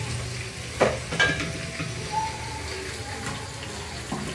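Diced potatoes sizzling in oil in an aluminium pot on a gas burner, stirred with a wooden spoon. Two sharp knocks a little after a second in.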